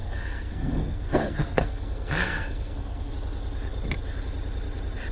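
Honda X-ADV's 745 cc parallel-twin engine idling at a standstill, a steady pulsing low rumble, with a few faint clicks around the middle.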